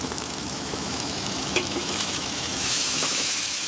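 Marinated turkey breast sizzling on the hot grate of a Weber Q 2400 electric grill, just flipped onto its unseared side. A light click comes a little under one and a half seconds in, and the sizzle grows brighter and hissier about two and a half seconds in.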